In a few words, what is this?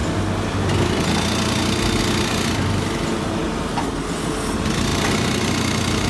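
engine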